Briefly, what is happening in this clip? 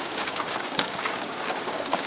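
A large flock of racing pigeons bursting out of a transporter truck's crates, hundreds of wings clattering together in a dense, steady flutter.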